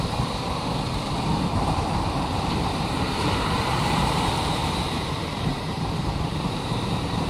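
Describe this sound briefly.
Motorcycle riding on the road, its engine running under steady wind and road noise on a chest-mounted action camera.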